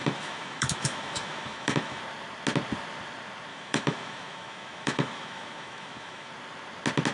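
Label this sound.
computer mouse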